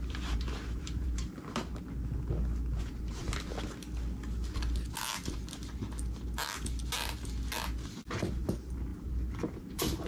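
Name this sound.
zip tie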